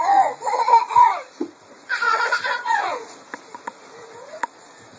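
A toddler laughing and squealing in two high-pitched bursts, then a few light clicks and taps near the end.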